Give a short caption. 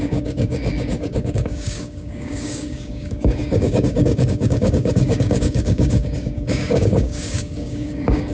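Hand coloring on paper: a soft, rubbing scratch of repeated strokes.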